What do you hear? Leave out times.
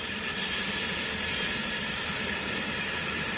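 N-scale model train running on its track: a steady motor whine with wheel noise, growing louder and fuller as the cars pass close by.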